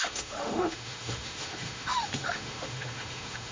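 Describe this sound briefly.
Five-week-old Boykin spaniel puppies.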